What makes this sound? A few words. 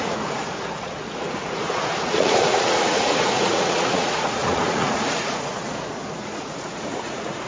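ocean waves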